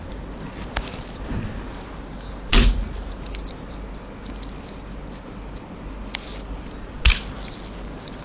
Klöpfblumen auf Handrücken, typische Alpblume
Chlöpfblueme zum verchlöpfe uf dr Alp im Wallis.